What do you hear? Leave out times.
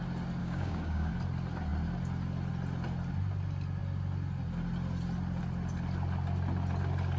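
Heavy diesel engine of earthmoving machinery running steadily.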